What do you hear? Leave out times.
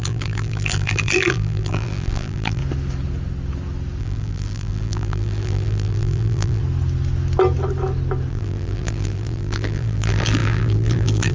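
Metal clinks from a stainless steel kettle boiling chestnuts as its lid and handle are handled.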